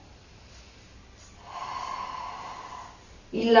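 A woman's slow yoga breath out, faint and steady for about a second and a half, starting a little before the middle. A few words of speech begin just before the end.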